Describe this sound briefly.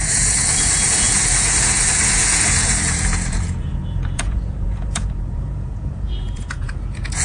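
LEGO Technic electric motor driving the model's plastic gear train and gearbox, a steady mechanical whir with gear clatter.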